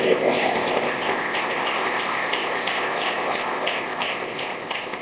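Congregation applauding, fading away over the last second or two.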